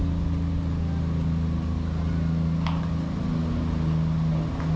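Jeep engine pulling an open tram of passenger cars, running steadily at low speed, heard from a trailing car, with one short click about three seconds in.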